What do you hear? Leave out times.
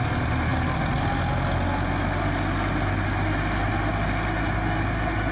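MTZ-50 tractor's four-cylinder diesel engine running steadily while driving its RK-185 rotary drum mower through standing lucerne.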